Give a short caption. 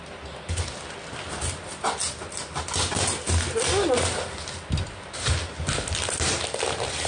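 Utility knife stabbing and slicing through a cardboard parcel box in a series of short, sharp scratchy strokes, with cardboard scraping and tearing as a cut side of the box is pulled open.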